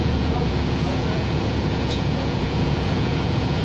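Steady cabin drone of a New Flyer Xcelsior XD60 diesel articulated bus under way: low engine hum with road noise, heard from inside the bus.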